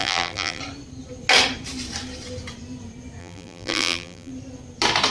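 Kitchenware being handled and set down: a steel plate and a plastic board knocked and clattered four times, the loudest about a second in.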